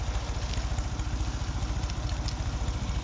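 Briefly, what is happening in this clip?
Ford 3600 tractor's three-cylinder engine running steadily with an even low pulse.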